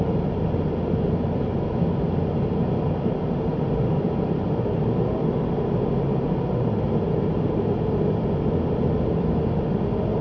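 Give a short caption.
Steady road noise inside a car's cabin at speed, as picked up by a windscreen dashcam, growing slightly louder as the car speeds up from about 60 to 80 km/h.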